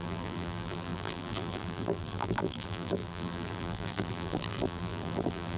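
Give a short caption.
Clear plastic being crinkled and pressed by hand, a string of short, uneven crackles and clicks, over a steady low background rumble.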